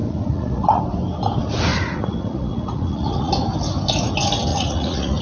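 Water poured from a bottle into a stainless steel bowl over a lump of tamarind, splashing and trickling faintly from about two and a half seconds in, after a light knock about half a second in.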